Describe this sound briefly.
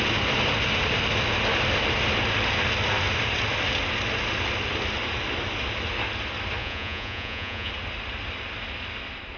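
John Deere 6530 tractor working with its snow plough, driving past.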